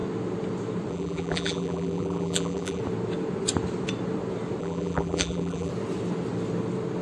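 A metal spoon clinking lightly against a ceramic bowl a few times as it stirs through liquid, over a steady low background hum.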